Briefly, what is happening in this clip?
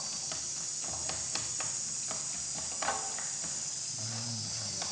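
Macaroni frying in a non-stick pan, a steady sizzle, with the clicks and scrapes of a wooden spatula and chopsticks stirring it against the pan.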